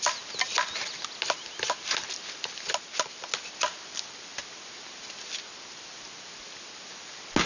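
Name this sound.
knife carving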